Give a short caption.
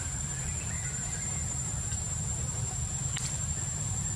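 Steady high-pitched insect drone, held unbroken, over a low rumble of background noise.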